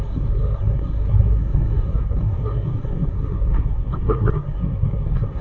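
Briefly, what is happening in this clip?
Semi-truck engine running steadily at low road speed, heard from inside the cab as a low drone.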